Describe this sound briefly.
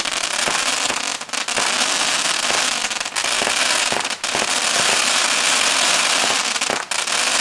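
Diamond Feuerwerk 'Sky Dance' firework cake firing.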